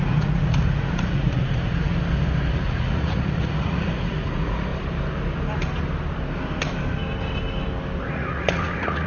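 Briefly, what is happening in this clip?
Sharp, irregular knocks of a sepak takraw ball being kicked back and forth, over a steady low hum.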